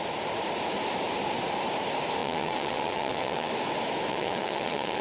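Shoshone Falls on the Snake River: the steady rushing of a large waterfall, an even, unbroken noise.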